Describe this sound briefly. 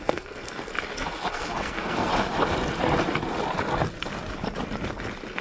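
Mountain bike riding down a rocky, leaf-strewn dirt trail: tyres crunching over dry leaves and loose stones, with dense clicks and rattles from the bike over the bumps.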